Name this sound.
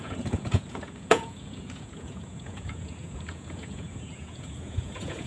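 footsteps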